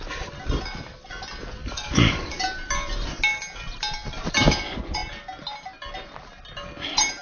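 Bells on cattle clanking irregularly at several different pitches as the animals walk along, with a few dull knocks about two, five and seven seconds in.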